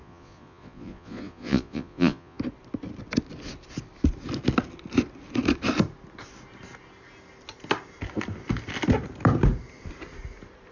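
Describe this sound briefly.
A serrated blade cutting and scraping along packing tape on a cardboard carton.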